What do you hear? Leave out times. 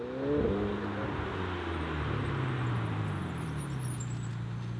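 McLaren 720S twin-turbo V8 at low speed.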